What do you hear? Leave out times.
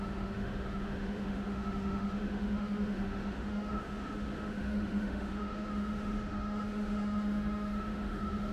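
Steady mechanical hum: a low drone and a higher thin whine that keep the same pitch, over an even wash of city noise.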